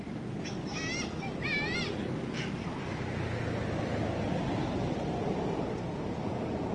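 Steady outdoor background rumble with two short, high, wavering calls about one and two seconds in.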